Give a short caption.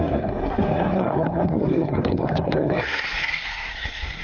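Water pouring and gurgling right over the camera, heard muffled and deep.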